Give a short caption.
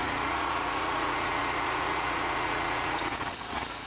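MIG welder arc crackling steadily while the new steel rocker panel is tack- and plug-welded to the Datsun 1600's body seam, broken by several short pauses between welds.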